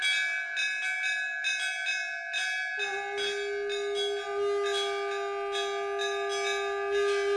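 Many brass temple bells struck in quick succession, ringing together in a dense clangour. About three seconds in a loud, steady, deeper horn-like tone comes in and holds under the bells.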